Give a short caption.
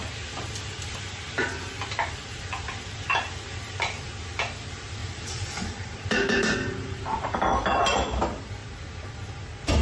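Spoon tapping and scraping against a bowl and a stainless steel pot while grated tomato goes in on meat frying in oil, with a low sizzle underneath.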